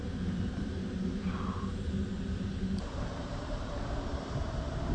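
A steady engine drone over a low rumble. Its hum changes tone about three seconds in, at a faint click.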